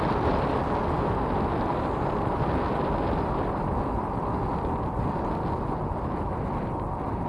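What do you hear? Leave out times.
Wind buffeting the microphone and tyre noise from a Magicycle Deer e-bike riding along asphalt, with a faint steady whine underneath.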